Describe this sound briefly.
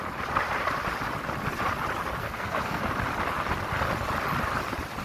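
Wind rushing over the microphone of a phone riding on a moving vehicle, over steady road and running noise.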